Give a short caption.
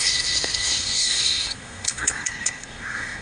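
Crows cawing.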